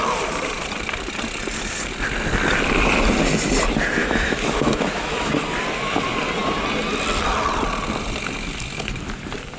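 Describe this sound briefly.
Mountain bike riding over a dirt singletrack: a steady rush of tyre, wind and bike rattle.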